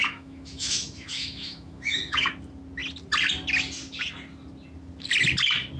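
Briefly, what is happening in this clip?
Budgerigars chirping and squawking in short, irregular bursts.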